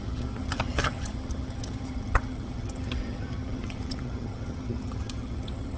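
A serving spoon scooping syrupy peach cobbler out of a baking dish: soft wet squishing of fruit and crust, with a few sharp clicks and scrapes of the spoon against the dish, mostly in the first half. A steady low hum runs underneath.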